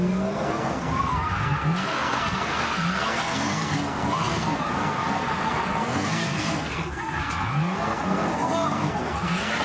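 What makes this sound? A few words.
drift car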